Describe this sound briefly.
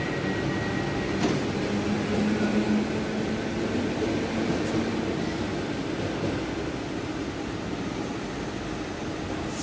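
EG2Tv 'Ivolga 2.0' electric train pulling away from the platform: a steady rail rumble, with a motor whine that rises in pitch as it picks up speed.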